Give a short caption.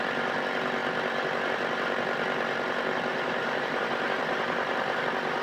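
A motor running steadily, with a constant whine of several fixed pitches over a noisy mechanical drone.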